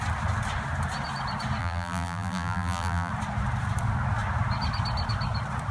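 A horse's hoofbeats at a walk on a dirt arena's soft footing, with a faint rapid high ticking heard twice.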